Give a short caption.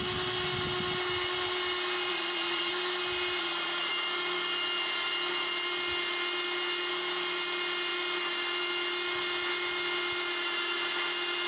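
Drive motor of a Salzgitter FTM 25/6 telescopic mast whining steadily at one even pitch as it runs the mast.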